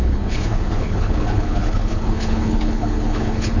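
Bizon combine harvester running steadily while cutting and threshing a heavy rye crop, heard from inside the cab as a loud, even mechanical drone; a steady hum comes in about a second in.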